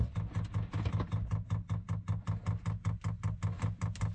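Diesel heater's inline fuel dosing pump clicking rapidly and evenly, about five clicks a second, over a low hum: the obnoxious banging typical of these pumps, loud while priming before the line is full of diesel.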